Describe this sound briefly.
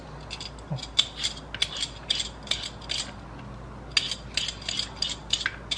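Vegetable peeler scraping the skin off potatoes in quick, repeated strokes.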